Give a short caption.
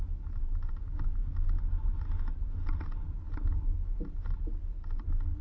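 Suzuki Jimny driving on a bumpy dirt road: a steady low rumble with rapid clicking and rattling as it jolts over the ruts.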